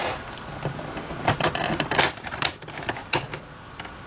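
Hard plastic clicks and knocks from the mechanism of a Star Wars Carbon Freezing Chamber toy playset being worked by hand. There are about five sharp, irregularly spaced clicks in the second half, the loudest a little after two seconds in.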